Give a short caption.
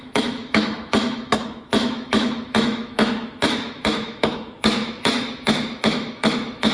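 A hammer tapping a piston down into the cylinder bore of a Massey Ferguson 165 tractor engine through a ring compressor.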